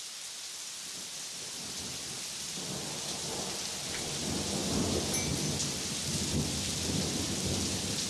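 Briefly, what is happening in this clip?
Steady rain with a long roll of thunder. The rain fades in.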